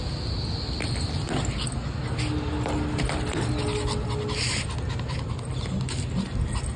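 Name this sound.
dog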